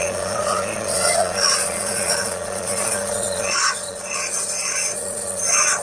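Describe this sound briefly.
A metal lathe runs with a steady hum while a 12 mm twist drill is fed from the tailstock into the spinning axle pump body. The cutting gives an uneven high hiss and chatter, an interrupted cut as the drill breaks into the cross holes for the valve box fittings.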